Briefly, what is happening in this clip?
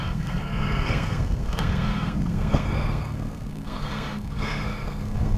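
Wind buffeting a helmet-mounted microphone in a steady low rumble.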